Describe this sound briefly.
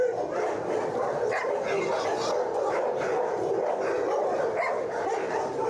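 Many dogs in a shelter kennel block barking, yipping and whining at once, a continuous overlapping din with no pauses.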